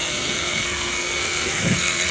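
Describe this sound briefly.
A small cordless power tool runs steadily while held to a cow's lower leg.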